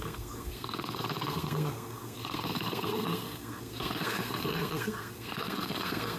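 Small dog growling with a tennis ball held in its mouth, five short rumbling bursts on successive breaths: possessive over its ball.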